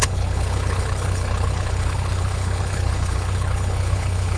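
Light aircraft's piston engine running at low power during taxi, a steady low hum with propeller and cabin noise, heard inside the cockpit. A single sharp click comes a moment in.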